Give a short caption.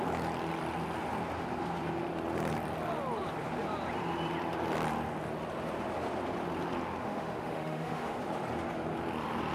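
Motorcycle engines running at steady revs as riders circle a wall-of-death drum.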